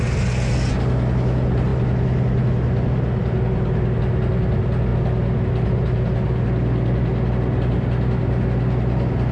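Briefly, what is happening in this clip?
Old Frick circular sawmill sawing a locust log.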